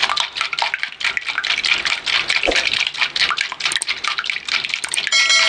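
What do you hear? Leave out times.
Three raw eggs beaten with a wire whisk in a glass bowl: a rapid, steady clatter of the whisk against the glass.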